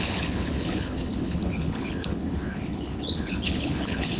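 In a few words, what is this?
outdoor ambience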